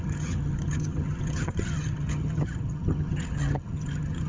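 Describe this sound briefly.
Steady low rumble with scattered clicks and knocks as a conventional fishing reel is cranked against a hooked fish on a bent rod.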